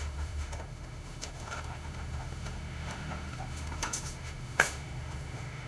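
Hard black plastic parts of an aquarium filter being handled and fitted together: scattered clicks and taps with some plastic-bag rustle, and one sharp snap a little past four and a half seconds in, over a steady low hum.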